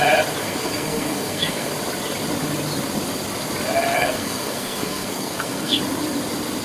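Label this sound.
animal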